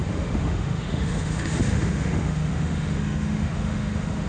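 Small box truck's engine running at low speed close by, a steady low hum over street traffic noise.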